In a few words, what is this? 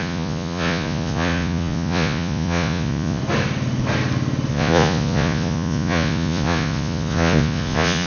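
gluing machine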